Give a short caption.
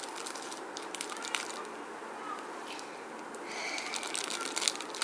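Clear plastic toy packaging rustling and crinkling as it is handled.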